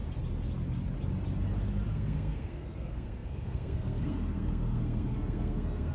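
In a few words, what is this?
ambient rumble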